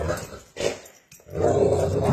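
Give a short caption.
Saint Bernard and German Shepherd puppy playing, with yips and whimpers.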